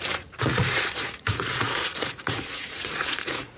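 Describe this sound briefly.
Iceberg slime handled by fingers.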